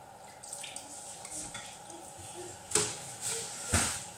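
Dishes and pots being handled at a kitchen sink: a faint clatter with two sharper knocks, about three and four seconds in.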